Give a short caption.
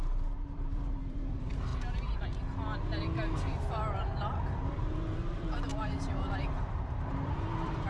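BMW 335's engine heard from inside the cabin while it is driven on track, its revs rising and falling in smooth swells over a steady low road and tyre rumble.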